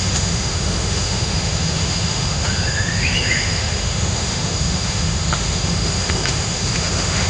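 Insects droning steadily in two high held tones over a low steady rumble. A short rising chirp comes about three seconds in, with a few faint clicks.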